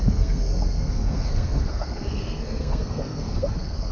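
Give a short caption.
Sailboat moving slowly through calm water: a steady low rumble with a light haze of water and wind noise, and a few faint ticks.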